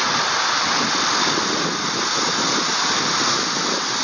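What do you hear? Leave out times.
Steady rush of wind and small waves lapping on a river shore.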